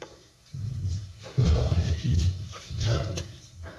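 A man's low voice in three short stretches, the words indistinct.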